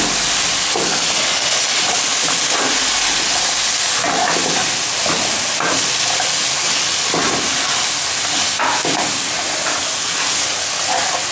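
Chopped greens frying in oil in a pan, stirred with a wooden spoon: a steady sizzling hiss with scattered scrapes and taps of the spoon against the pan.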